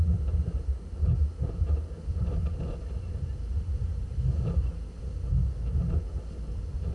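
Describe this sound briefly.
Wind gusting on the microphone over the engine and churning wake of a passenger boat under way: a loud, uneven low noise.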